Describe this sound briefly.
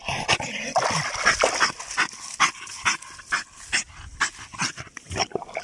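German Jagdterrier panting with quick, repeated breaths, a dog cooling itself in strong heat.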